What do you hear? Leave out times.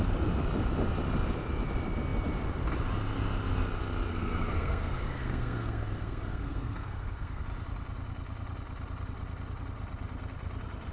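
Royal Enfield Continental GT 650 parallel-twin engine idling.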